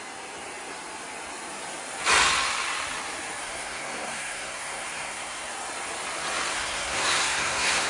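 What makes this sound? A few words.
drill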